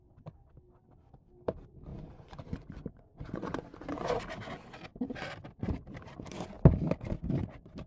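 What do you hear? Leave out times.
Cardboard toy box being handled close to the microphone.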